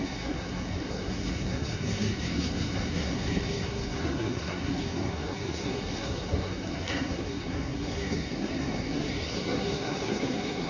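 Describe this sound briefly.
Container freight train rolling past: a steady rumble of wagons running on the rails.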